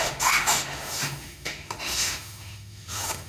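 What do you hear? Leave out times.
Metal spoon stirring and scraping thick, sticky halwa around a metal pan.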